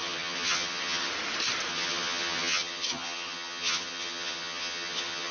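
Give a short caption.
A ferrocerium fire-starter rod being struck with a metal striker to throw sparks onto dry leaves.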